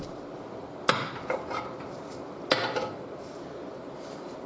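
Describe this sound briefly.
Metal hand tools clinking against the steel crankshaft straightener.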